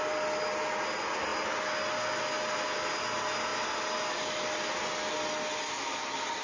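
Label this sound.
carpet washer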